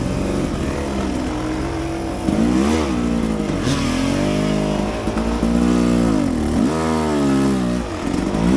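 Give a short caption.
Beta 300 RR two-stroke dirt bike engine revving up and down in repeated short throttle bursts, working at low speed over rocky ledges.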